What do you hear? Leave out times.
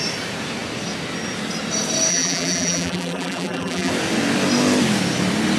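Steady street traffic noise, with a few short, sharp high-pitched sounds now and then.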